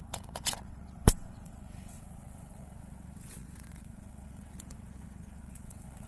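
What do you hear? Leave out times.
Car engine idling steadily.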